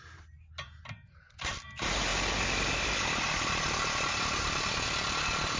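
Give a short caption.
Power tool spinning a socket on an extension to back out a suspension bolt.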